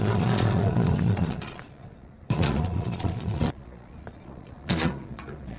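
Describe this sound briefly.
Clinks, taps and knocks of hand-assembling a stainless steel camp stove: screws, small tools and thin steel parts being set down and worked with a screwdriver.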